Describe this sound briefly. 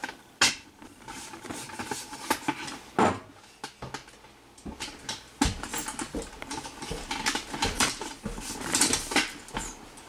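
Footsteps walking and climbing stairs, a run of irregular thuds and knocks mixed with rustling handling noise.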